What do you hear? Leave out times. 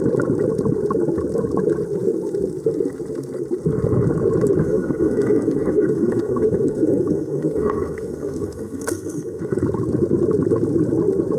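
Scuba diver breathing through a regulator underwater.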